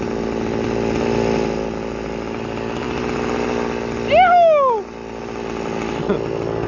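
Small two-stroke outboard motor (Toyama 3 hp, 60.2 cc) running steadily, pushing the kayak along while trolling. About four seconds in, a short, loud, falling whoop from a person rises over it.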